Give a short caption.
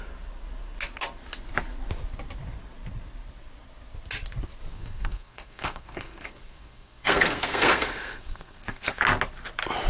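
Plastic model-kit parts being snipped off the sprue with hobby sprue cutters: a few sharp clicks.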